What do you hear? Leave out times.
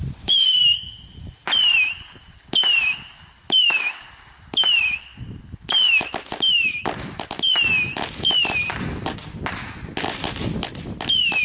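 Ground fireworks going off in a long rapid series.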